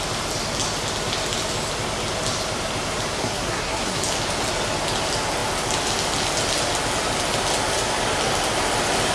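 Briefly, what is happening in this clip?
Steady rain pattering on the platform and station canopy, while a Class 158 diesel multiple unit draws into the platform. The train's engine and wheel noise grow louder as it comes closer.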